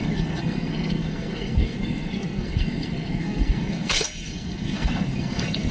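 A single air rifle shot about four seconds in: one short, sharp crack.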